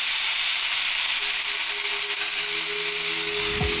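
Slices of raw pork belly sizzling steadily in oil in a frying pan over low heat, the first searing before braising.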